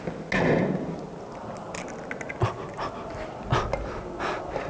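A sharp knock about half a second in, then a few light clicks and taps: a raw egg cracked on the rim of a glass mixing bowl and pulled apart over it.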